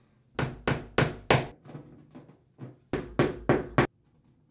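Toggler Alligator A5 plastic anchors being tapped into drywall holes without a hammer: a run of four sharp knocks about half a second in, then, after a pause, a run of five quicker knocks.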